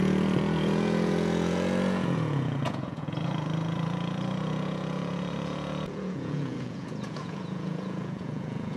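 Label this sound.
moped engine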